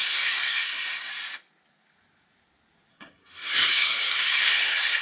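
Two model rocket motors burning one after the other, each a loud harsh hiss lasting about a second and a half that stops abruptly at burnout. A sharp click comes just before the second motor lights.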